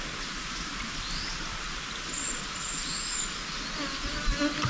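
Outdoor ambience: a steady hiss with a few short, high, rising bird chirps and a thin high whistle near the middle.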